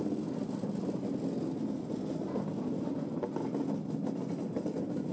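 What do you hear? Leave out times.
Steady low rumble of a British Rail Class 60 diesel locomotive's engine idling at the head of a freight train of tank wagons that has drawn to a stand at a red signal.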